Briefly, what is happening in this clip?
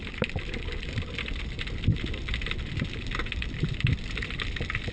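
Underwater sound picked up through a GoPro's waterproof housing: a steady muffled hiss with many sharp, irregular clicks and knocks.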